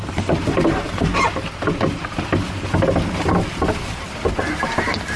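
Goats pulling and eating hay at a slatted wooden hay feeder: dry hay rustling, with many irregular knocks and clatters as they tug at the hay through the feeder.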